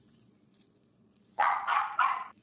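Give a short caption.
A dog barking in two quick runs of three barks each.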